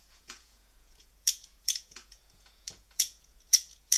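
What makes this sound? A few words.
toy pen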